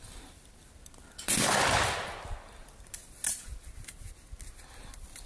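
A single shotgun shot about one and a half seconds in, its report trailing off over about a second. A short sharp click follows nearly two seconds later.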